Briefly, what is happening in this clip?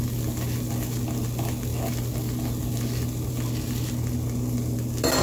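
Beaten egg and cheese frying in a nonstick pan over medium heat, a quiet steady sizzle over a low hum. A few sharp clicks and knocks of something against the pan break in now and then.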